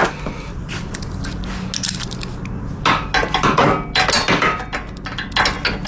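Spark plug wrench clinking and clicking against metal as it is fitted and turned on the engine's spark plug: a quick run of sharp metallic clicks, thickest over the middle few seconds, after a single knock at the start.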